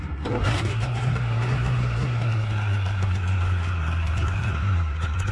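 1997 Yamaha Phaser II snowmobile's two-stroke twin engine catches about half a second in and runs steadily. It is running on gas sprayed into the cylinders through new plugs, and the owner suspects bad gas in the tank.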